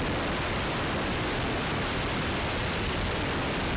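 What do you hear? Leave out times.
Heavy wind buffeting the microphone of a camera on a mountain biker riding fast downhill on snow.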